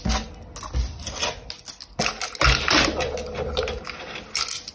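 Costume jewellery clicking and clinking as pieces are handled and set down on the tray, a run of separate small knocks with the loudest about two and a half seconds in.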